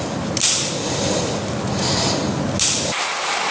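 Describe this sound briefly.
Scissors cutting through the backing of a piece of faux fur. It is a series of sharp separate snips.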